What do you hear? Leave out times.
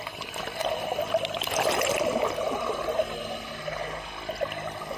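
Underwater water noise picked up by a submerged camera beneath a boat hull: a steady sloshing wash with a constant mid-pitched hum, broken by a few louder rushing surges.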